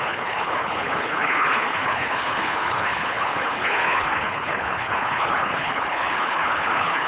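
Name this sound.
traffic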